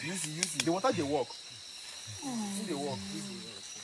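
A person's voice making wordless, wavering cries, two long ones with a short pause between.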